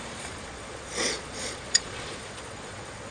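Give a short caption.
Plastic bag crinkling and dry twigs rustling in short irregular bursts as the bag and a stick tinder bundle are handled, with a few sharp clicks.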